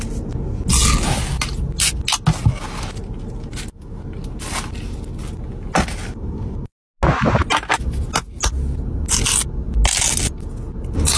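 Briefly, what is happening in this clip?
Close-up eating and food-handling sounds: crunching bites, wrapper rustling and scrapes in short, separate bursts over a low steady background.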